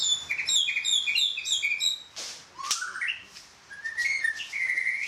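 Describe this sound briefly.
White-rumped shama singing.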